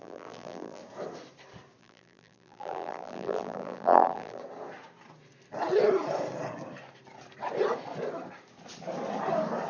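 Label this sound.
dog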